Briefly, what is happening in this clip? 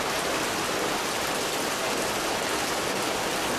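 Steady rain falling, an even hiss that holds throughout.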